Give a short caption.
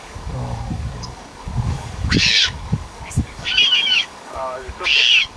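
Leopard cub crying.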